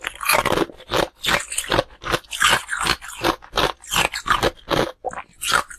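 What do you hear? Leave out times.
Hard ice being bitten and chewed close to the microphone.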